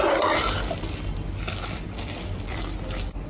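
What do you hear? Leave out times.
A ladle stirring and scraping cooked rice in a metal pressure cooker pot.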